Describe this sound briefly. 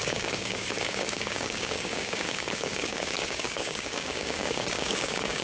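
Steady rain, a dense patter of many individual drops at an even level.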